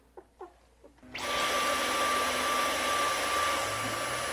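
Cordless stick vacuum cleaner switched on about a second in, then running steadily with a high whine over a lower hum.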